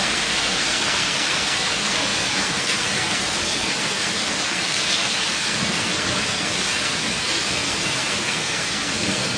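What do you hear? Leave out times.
Heavy rain pouring down in a steady hiss, with a few faint drip ticks.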